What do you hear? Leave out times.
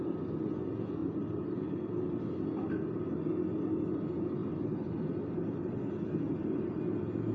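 Airbus Beluga ST's jet engines heard from afar as the freighter rolls out after landing: a steady, even rumble.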